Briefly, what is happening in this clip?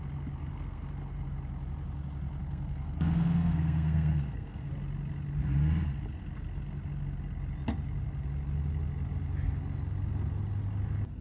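Ford F-250 Super Duty pickup engine running through its tall exhaust stack. It swells as the truck pulls up.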